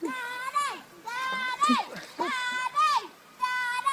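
A child's voice calling out four times in drawn-out, high-pitched calls, each holding one pitch and then bending sharply at the end, like repeated shouts of encouragement.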